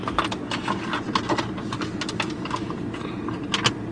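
Light, irregular clicks and taps of small plastic car accessories being handled and fitted, with a couple of sharper clicks near the end.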